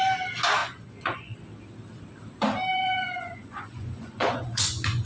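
A white stray cat meowing twice, one call at the start and another about two and a half seconds in, begging to be fed. Several sharp knocks follow near the end.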